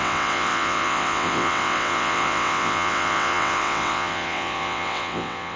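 Electric heat gun blowing steadily with a fan whine. About four and a half seconds in, the whine drops in pitch and the blowing fades as the gun winds down, with a light knock near the end.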